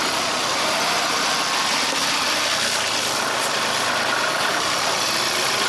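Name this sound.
tractor engine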